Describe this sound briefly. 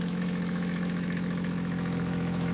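Arctic Cat Bearcat Wide Track snowmobile's three-cylinder four-stroke engine idling steadily just after starting.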